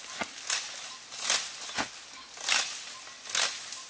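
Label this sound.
dry leaves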